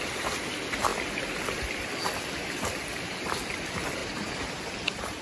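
A creek running steadily, an even rushing of flowing water, with a few faint steps on dry leaf litter.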